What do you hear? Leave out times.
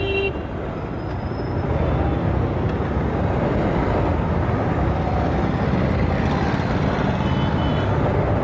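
Steady wind, road and engine noise of a motorcycle on the move.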